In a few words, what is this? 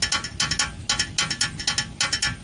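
toy helicopter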